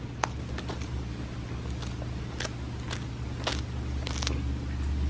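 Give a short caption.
A cat chewing a whole dried capelin fish, with irregular crunches and crackles as it bites through the dry fish.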